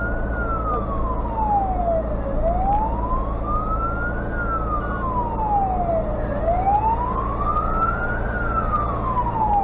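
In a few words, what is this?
siren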